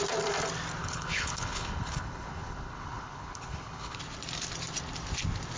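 Steel tape measure being pulled out and laid along a 2x4 board, with a metallic rattle at the start. Scattered light clicks follow near the end.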